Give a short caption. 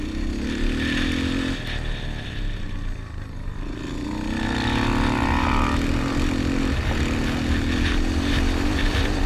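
Yamaha Raptor 250 quad's air-cooled single-cylinder four-stroke engine running hard at race pace, its pitch rising and falling again and again as the throttle is worked through the track, with a constant low wind rumble on the helmet-mounted microphone.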